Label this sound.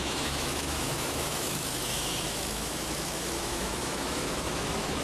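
go-kart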